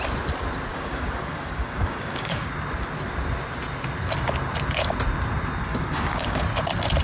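Peregrine falcon feeding on a woodpigeon, tearing at the carcass with its beak in faint, scattered clicks and crunches over a low rumble.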